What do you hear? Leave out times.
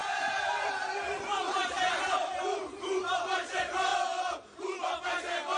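A group of young men shouting and cheering together, jumping in celebration of a scored penalty.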